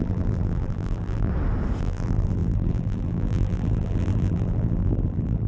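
Loud, steady wind rumble on the camera's microphone from the airflow of a paraglider in flight.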